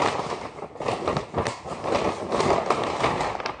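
Large paper shopping bag rustling and crackling loudly as two plush cushions are tugged out of it with effort.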